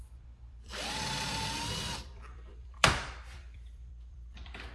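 Cordless drill running for just over a second, its pitch rising slightly as it spins up, then a single sharp knock about two seconds later.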